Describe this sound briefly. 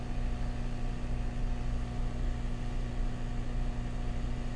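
Hot air rework station blowing open-ended, with no nozzle, at 415 degrees, making a steady rush of air with a low hum. It is heating a PS4 HDMI port to melt the solder holding it to the board.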